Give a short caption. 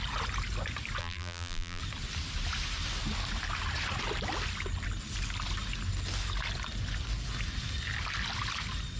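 Water in a shallow canal splashing and sloshing in irregular strokes, over a steady low rumble.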